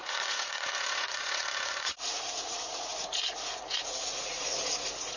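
A scratchy hiss that cuts off sharply about one and a half seconds in, followed by an aerosol spray-paint can hissing steadily, with two short, sharper sounds in the middle.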